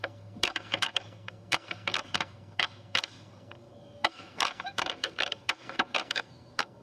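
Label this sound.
rattling antlers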